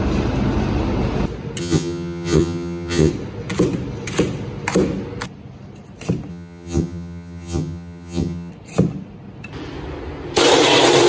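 Chinese cleaver chopping scallions and ginger on a plastic cutting board: about a dozen sharp knocks, roughly one every two-thirds of a second, after a steady low rumble. Near the end a loud clatter about a second long as a steel wok is set on the gas wok stove.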